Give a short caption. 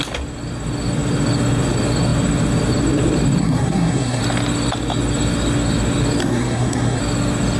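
Roomba robot vacuum running, its motors and brushes whirring steadily. The pitch and loudness shift several times, with a few sharp clicks in the later part.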